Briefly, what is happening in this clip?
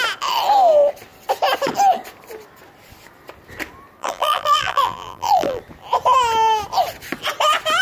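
A baby boy laughing in repeated short bursts of high-pitched giggles and belly laughs.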